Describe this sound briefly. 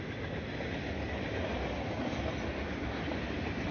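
Union Pacific diesel locomotive's multi-note horn sounding at a grade crossing.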